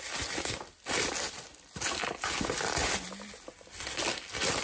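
Packaging crinkling and rustling in irregular bursts as a package is unwrapped by hand.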